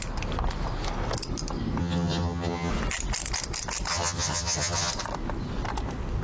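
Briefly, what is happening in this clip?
Ratcheting hand driver clicking as the bolts of a motorcycle's front sprocket cover are undone, with scattered clinks of metal bolts and tools.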